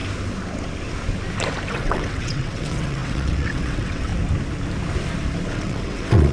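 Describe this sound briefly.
Small aluminium boat being paddled: wind on the microphone and water noise over a steady low hum, with a few sharp knocks of the paddle against the metal hull.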